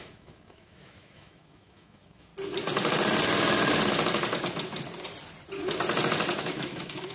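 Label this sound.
sewing machine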